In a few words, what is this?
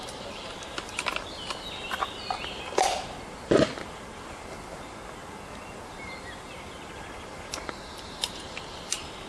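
clicks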